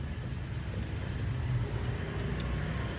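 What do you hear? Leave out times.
Steady rumble of street traffic.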